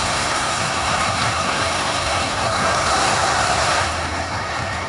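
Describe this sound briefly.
The electric drive motor and propeller running gear of a radio-control model destroyer running steadily, almost like a small gas-powered engine and not exactly quiet.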